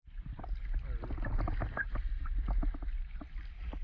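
Water sloshing and splashing against a camera held at the surface as scuba divers swim, with many small irregular splashes and knocks over a low rumble.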